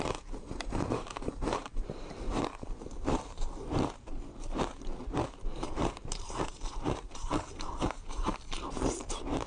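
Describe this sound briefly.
Ice coated in matcha powder being bitten and crunched in the mouth, close to the microphone: a dense, irregular run of crisp cracks and crunches as the ice is chewed.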